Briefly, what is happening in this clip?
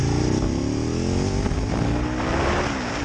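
Aprilia Tuono 1000 R's V-twin engine under way, revving up and dropping back again and again as the rider accelerates and shifts gears.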